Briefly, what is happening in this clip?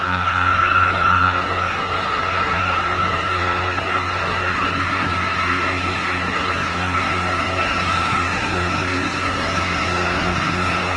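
A farm tractor's diesel engine runs steadily under load while it drives a mower through grass, with a steady high whine over the engine hum.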